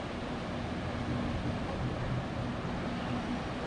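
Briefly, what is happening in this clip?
Ocean surf breaking on a sandy beach: a continuous, steady rush of waves, with wind buffeting the microphone.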